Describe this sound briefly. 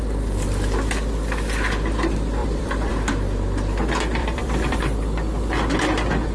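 JCB 3DX backhoe loader's diesel engine running steadily, with scattered clanks and scrapes as the backhoe bucket digs into earth and gravel.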